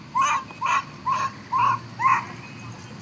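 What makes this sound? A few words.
animal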